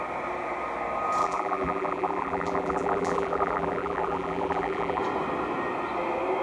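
Steady, dense rumbling noise with a faint held tone and a few light clicks, heard as the dance film's soundtrack rather than anything the dancer does.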